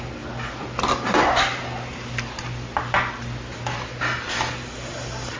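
Metal ladle and chopsticks clinking against a pot of stew: a few sharp clinks, the loudest about a second in, over a steady low hum.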